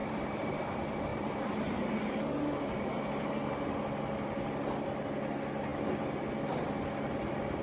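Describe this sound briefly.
Tamrock Ranger 500 hydraulic crawler rock drill running: a steady drone from its diesel engine and hydraulics.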